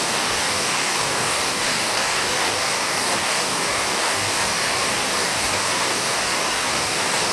Orléans, fontaine Place du Martroi
Fontaine de droite à la place du Martroi, Orléans (45 - France)
Orléans, France